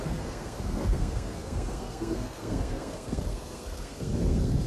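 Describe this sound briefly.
Steady rain hiss with a long roll of thunder.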